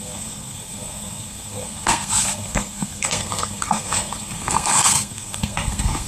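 Cardboard product box being opened by hand: a sharp snap about one and a half seconds in, then scattered clicks and rustling of cardboard and paper as the contents are slid out.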